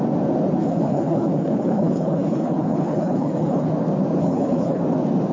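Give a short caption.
Airliner cabin noise in flight: a loud, steady drone of engines and airflow heard from inside the passenger cabin, loud enough to drown out one's own voice.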